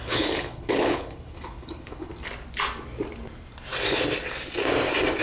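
Slurping and chewing of Japagetti black-bean-sauce instant noodles: noodles are sucked up from chopsticks in two bursts, about half a second in and again about three and a half seconds in, with soft wet chewing between.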